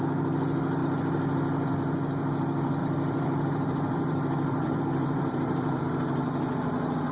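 Monster truck engine running steadily with an even, unchanging pitch and no revving, heard from inside the cab.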